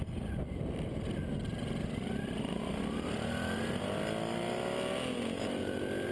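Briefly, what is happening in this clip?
Small motorcycle engine under way, heard from onboard.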